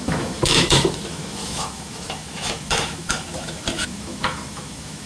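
Screw cap being twisted off a glass liqueur bottle: two sharp clicks about half a second in, then a run of small irregular clicks and ticks as the cap turns and comes free.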